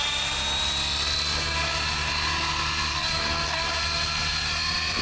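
Oxy5 electric RC helicopter, with an XNova 4025 1120kv motor on a 6S battery, hovering low: a steady rotor-blade beat under a high whine that rises slowly in pitch as the head speed builds.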